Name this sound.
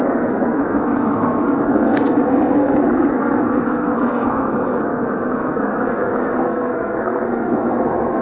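drone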